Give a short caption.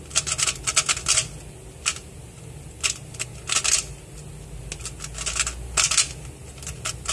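A relubed Weilong WRM 2019 3x3 speedcube being turned fast by hand during a timed solve: rapid clicking of the layers in quick runs, with short pauses between them.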